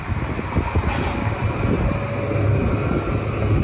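Wind rumbling on a handheld phone microphone outdoors, over a steady low hum that grows stronger in the second half.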